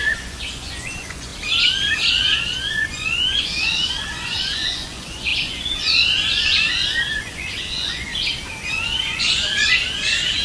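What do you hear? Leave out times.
Birds singing and chirping continuously, many short rising notes repeating and overlapping, with a faint low rumble underneath.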